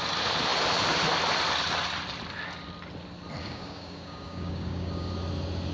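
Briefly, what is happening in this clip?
Hitachi excavator's diesel engine running steadily as its long-reach boom and arm are raised and lowered hydraulically.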